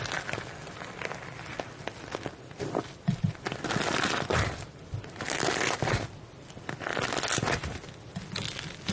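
Fluffy slime being squeezed and stretched by hand: irregular soft crackling, squishing and small popping clicks, with the loudest bursts a little past halfway and again near the end.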